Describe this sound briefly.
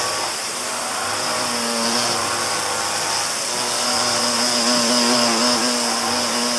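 European hornet's wings buzzing as it flies about close by.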